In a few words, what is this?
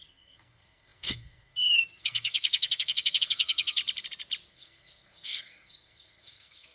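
bulbul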